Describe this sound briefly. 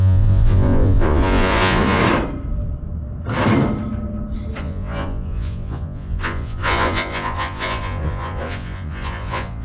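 A vehicle engine idling steadily.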